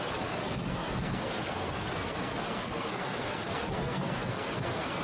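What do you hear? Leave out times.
Steady heavy rain hissing evenly, with low rumbles of thunder swelling up a few times.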